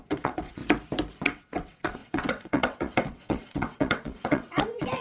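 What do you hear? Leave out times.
A flat screwdriver chipping and scraping at a plaster dig block, making many rapid, irregular clicks and knocks for most of the time.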